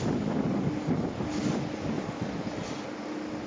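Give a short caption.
Twin jet engines of a Boeing 777 freighter running as it moves along the runway: a steady hum with a thin high whine. Gusts of wind buffet the microphone in brief rushes.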